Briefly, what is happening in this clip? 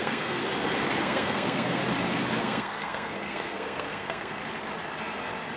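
OO gauge model trains running on the track, a steady whir of the small electric motors and wheels on rail.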